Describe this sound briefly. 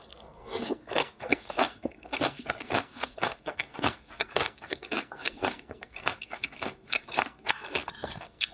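Close-miked chewing of mouthfuls of yukhoe bibimbap and napa cabbage kimchi, a dense run of short sharp crunches and mouth clicks with no pause longer than a moment.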